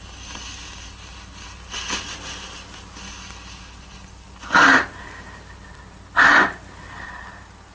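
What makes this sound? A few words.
breathing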